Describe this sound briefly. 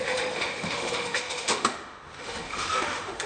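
Computer keyboard typing and mouse clicks: scattered clicks early on.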